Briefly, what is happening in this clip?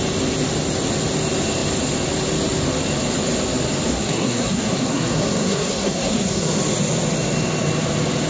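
Loud, steady drone of a polypropylene spunbond nonwoven fabric production line running: blowers, electric motors and rollers making a continuous mechanical noise with a high hiss and a few steady hums.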